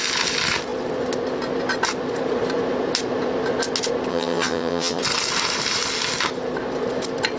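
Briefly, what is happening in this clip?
Stick welding on thin sheet steel.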